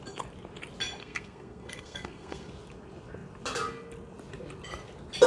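Hand-eating sounds at a table: fingers working rice on a plate, small mouth sounds and light clinks of dishes and cutlery. There is a louder clink of tableware about three and a half seconds in and a sharper, louder one near the end.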